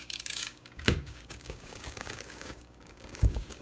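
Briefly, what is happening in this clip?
Plastic shrink wrap being torn and peeled off a cardboard collection box: irregular crinkling and tearing, with scattered sharp clicks.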